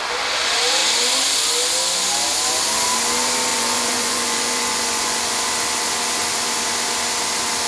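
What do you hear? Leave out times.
Greenworks 2300 psi electric pressure washer spraying with the trigger held: a steady hiss of water.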